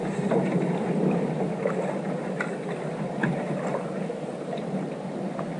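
Solo canoe being paddled through calm water: the paddle dips and pulls, with small splashes and drips at irregular moments over a steady wash of water.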